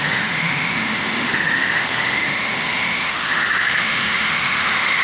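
Frogs calling: a steady chorus of high trills, each under a second long, repeating over and over.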